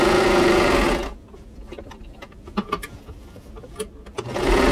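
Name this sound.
sewing machine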